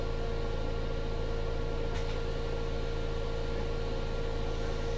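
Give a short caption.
MAN Lion's City 12C Efficient Hybrid city bus, heard from inside, with a steady drone and hum of its drive and auxiliary systems that holds unchanged.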